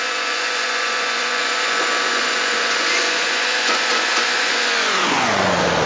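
Compact track loader's diesel engine held at high revs while its grapple lowers a log onto a sawmill bed, then dropping back toward idle about five seconds in. A few faint clicks come around three and a half seconds in.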